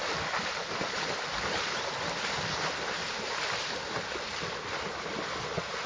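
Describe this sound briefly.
Water sloshing and splashing as African elephants, an adult with two calves, wade through a shallow river.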